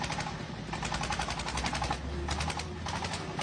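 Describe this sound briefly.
A machine engine running with a rapid, even clatter over a low steady hum.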